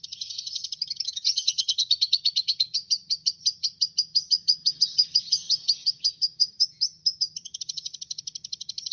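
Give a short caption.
Fischer's lovebird, a male, calling at a rival.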